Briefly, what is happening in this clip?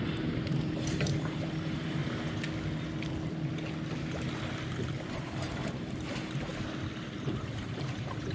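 Bass boat's electric bow trolling motor humming steadily as the boat creeps along, with water washing against the hull.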